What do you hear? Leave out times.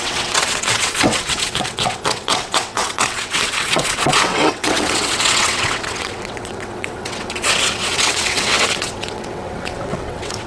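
Kitchen food-preparation sounds: scattered clicks and knocks of utensils and dishes.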